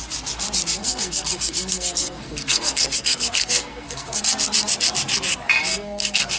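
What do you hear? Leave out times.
Hand nail file rasping quickly back and forth across a fingernail, in fast even strokes that come in spurts.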